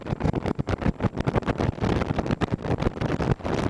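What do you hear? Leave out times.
Motorcycle riding at road speed: steady engine running under heavy wind rush, with rapid buffeting on the microphone.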